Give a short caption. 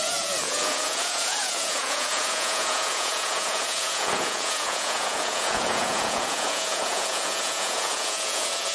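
DJI FPV quadcopter's brushless motors and propellers whining loudly up close in flight, the pitch shifting up and down with throttle, over a steady rushing hiss of air.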